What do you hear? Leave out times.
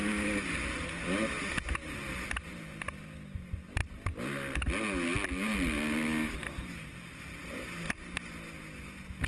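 Motocross dirt bike engine being ridden hard, its pitch rising and falling again and again as the throttle opens and closes and it shifts gears, with short knocks from the bike over the rough track.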